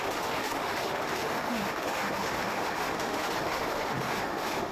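Audience applauding: many hands clapping together, loud and steady.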